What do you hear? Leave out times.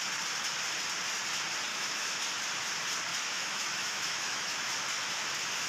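Steady, dense clatter of many powerlooms running in a weaving shed, a fast, even rattle with no pauses.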